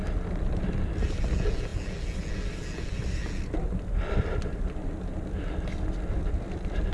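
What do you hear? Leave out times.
Wind buffeting a chest-mounted action camera's microphone over the low rumble of a Specialized Stumpjumper 6Fattie mountain bike rolling along a dirt trail.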